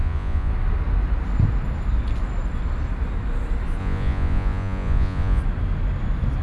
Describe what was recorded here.
Traffic Sound, The sound traveling through the subway, Trafficking flute master, 're Playing flute sounds, Flute sounds, Zoom H6+ Soundman OKM II